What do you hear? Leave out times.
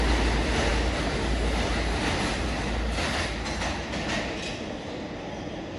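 R160 subway train pulling out: the traction motors' whine climbs in pitch as it accelerates, over a heavy rumble of wheels on rail.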